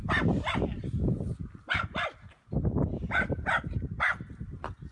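A dog barking: about ten short, sharp barks, many coming in quick pairs.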